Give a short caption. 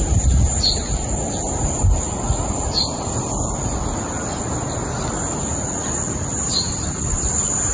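A steady chorus of summer cicadas: a continuous high-pitched hiss, with irregular low rumbles and thumps from wind and handling underneath.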